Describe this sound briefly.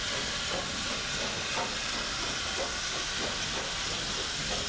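Steam locomotives hissing steam.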